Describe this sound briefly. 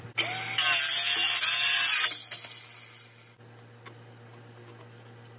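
A power saw cutting a piece off 4-inch schedule 40 PVC drain pipe.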